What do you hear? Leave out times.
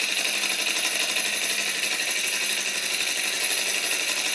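ENJOMOR gamma-type Stirling engine model running steadily at a fast, even pace, its flywheel and conrods turning without load (generator belt not fitted), at what the builder calls not a silly speed.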